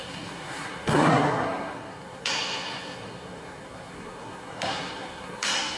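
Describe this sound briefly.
About six separate metal clunks and knocks as a magnetic core drill is handled and set on a table.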